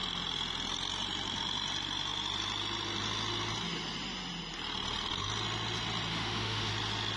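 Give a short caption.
Kubota M6040SU tractor's diesel engine running steadily while pushing mud.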